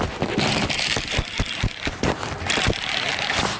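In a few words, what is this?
fishing reel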